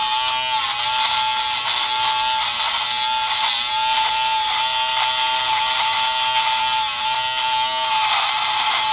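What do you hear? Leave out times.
Braun XT5 shaver-trimmer buzzing steadily as it is run over facial stubble, its pitch wavering slightly as the head moves across the skin.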